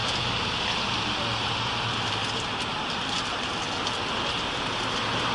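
Steady hiss with a low, even hum underneath: a vehicle engine idling.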